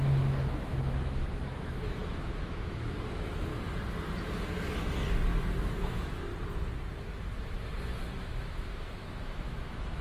Bird sound, Traffic sound, Small market, Under the bridge